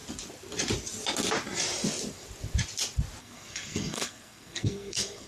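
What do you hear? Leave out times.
Scattered light taps and clicks of a clear acrylic stamp being inked and pressed onto a paper page, among faint handling sounds.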